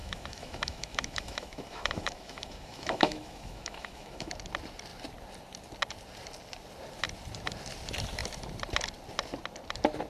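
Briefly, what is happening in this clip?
A mountain bike ridden over a dirt trail covered in dry leaves and roots: tyres rolling through the leaves, the bike rattling with many sharp clicks and knocks, and wind rumbling on the camera microphone.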